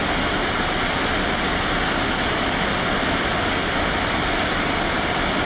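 Handheld gas torch burning with a steady hiss and a faint high whistle, its flame heating a metal spade tool red-hot for plastic welding.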